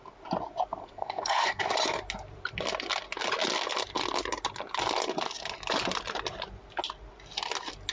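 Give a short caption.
A cardboard blind box opened by hand.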